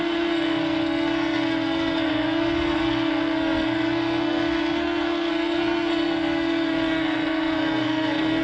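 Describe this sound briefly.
Quadcopter's motors and propellers buzzing in flight, heard close up from a camera mounted on the craft.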